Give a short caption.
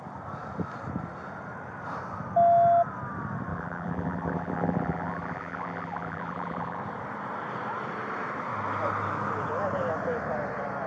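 Several emergency-vehicle sirens wailing at once, their rising and falling tones overlapping.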